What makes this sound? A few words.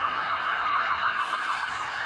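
siren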